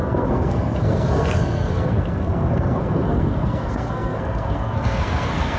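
Steady low rumble of outdoor street background noise, with a brighter hiss joining about four and a half seconds in.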